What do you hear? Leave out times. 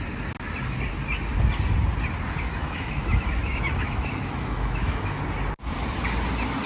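Street ambience on a walk: a steady low rumble of road traffic with a few soft thumps, and faint bird calls now and then.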